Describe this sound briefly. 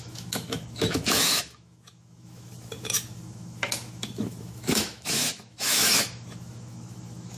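Cordless drill/driver with a 7/16 socket spinning out the bolts that hold a loudspeaker's magnet, in several short bursts.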